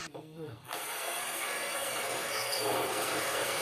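A power tool running with a steady whirring noise, starting about a second in.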